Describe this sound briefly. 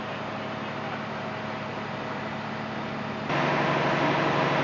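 Fire engine's engine running steadily at idle: a low, even hum. It comes in several short takes joined by abrupt cuts that change its loudness and pitch.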